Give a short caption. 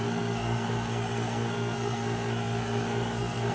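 Ninja Auto-iQ countertop blender motor running steadily on its Smoothie program, with a loud, even hum, blending a fruit-and-ice milkshake.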